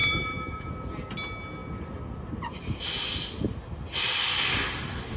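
Heritage electric tram approaching: its bell rings twice, each ding ringing on for about a second, then two hisses of air, the second louder and longer, over the low rumble of the tram on its rails.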